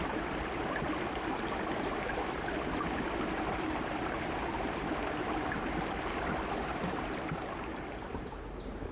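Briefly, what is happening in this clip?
Running water: a small waterfall and a shallow stream splashing over rocks.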